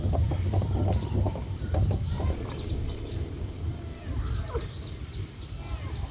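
A bird repeating a short, high, downward call about once a second, over low knocking and rustling close by.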